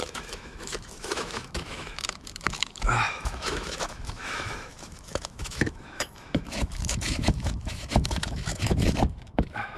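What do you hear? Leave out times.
Years of packed dirt and debris being scraped and pulled by gloved hands out of an old roof valley.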